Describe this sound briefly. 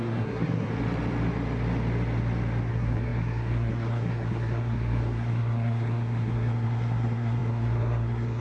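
Carrier transport refrigeration unit on a semi-trailer running steadily, a constant loud low hum; it is holding the trailer's cargo space frozen at −22 °C.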